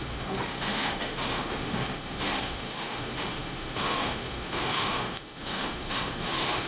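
Pork intestine (makchang) and pork skirt meat sizzling on a wire grill over charcoal, with scattered clicks of metal tongs against the meat and grill mesh.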